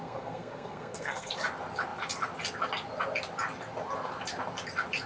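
Close-miked ASMR eating sounds: wet mouth clicks and smacks of chewing, starting about a second in and following in quick, irregular succession.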